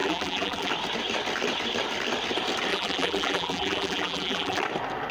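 A small motor whirring steadily with a fast, even mechanical buzz.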